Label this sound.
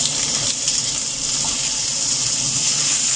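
frying pan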